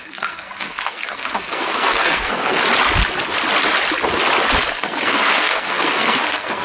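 A person wading quickly through a shallow stream, with water splashing and sloshing in surges about twice a second as the legs push through. There are a couple of heavier low thumps along the way.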